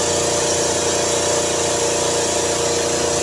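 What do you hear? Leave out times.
Schulz Tufão direct-air compressor running, with a steady hum and a hiss of air.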